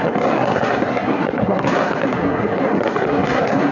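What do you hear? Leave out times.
New Year's fireworks going off in many places at once: a dense, unbroken crackle of firecrackers and bangs from rockets and ground fountains.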